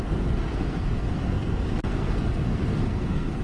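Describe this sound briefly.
1982 BMW R100RS's air-cooled flat-twin engine running steadily at cruising speed, under a constant rush of wind noise over the microphone.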